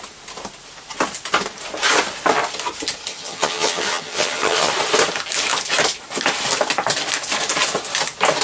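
Cardboard toy boxes and plastic packaging being handled: irregular rustling, scraping and light knocks as items are pulled out of a boxed action figure's package.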